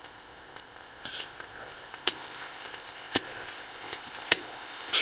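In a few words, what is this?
stir-frying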